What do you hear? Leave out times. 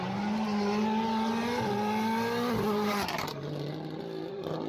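Rally car engine revving up and down over and over as the car drifts around a course, its tyres squealing through the slides.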